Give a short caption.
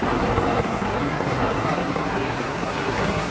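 Heavy rain falling in a steady, dense downpour.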